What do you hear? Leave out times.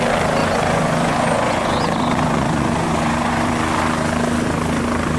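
Light helicopter hovering just above the ground, its rotor and engine running in a steady, loud, even drone.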